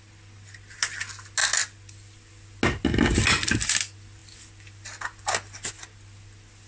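Steel kitchenware being handled: a few light metallic clinks, a louder rattling clatter about two and a half seconds in, then more clinks, over a faint steady hum.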